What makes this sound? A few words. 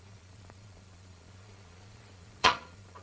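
glassware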